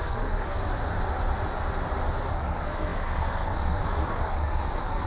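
Steady cockpit noise in a Boeing 777-200 under tow: an uneven low rumble from the airframe rolling and shaking, under an even hiss, with the APU running.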